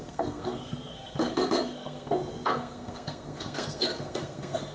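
Wooden spatula stirring a thick dal-and-vegetable mixture in a metal pressure cooker, knocking and clinking against the pot's sides. The knocks come thickest about one and a half to three seconds in, with one more near the end.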